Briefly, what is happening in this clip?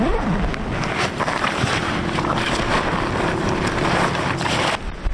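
Wind buffeting the microphone.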